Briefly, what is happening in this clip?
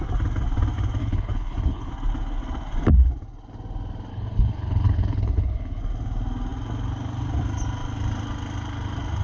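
ATV engine running at low speed as the four-wheeler rides over a rough dirt trail.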